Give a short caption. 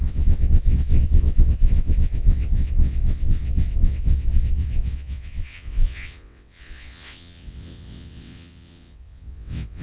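Brushing directly against the microphone: dense, rapid scratchy strokes with a heavy low rumble from the contact.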